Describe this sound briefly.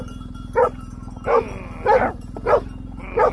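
A dog barking repeatedly.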